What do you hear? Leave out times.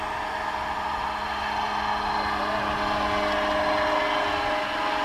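Scale AS350 radio-controlled helicopter, 700 size, in low flight.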